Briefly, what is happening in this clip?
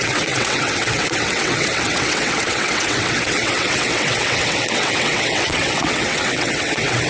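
Sleet and light rain falling steadily, with many small scattered ticks of drops.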